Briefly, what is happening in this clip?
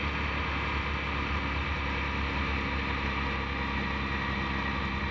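Motorcycle engine running steadily under way, with wind and road noise on the bike-mounted camera's microphone.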